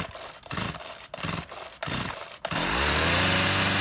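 Two-stroke chainsaw being pull-started with the choke out: repeated chugging pulses as the recoil starter turns the engine over, then about two and a half seconds in it catches, revs up and settles into a steady run.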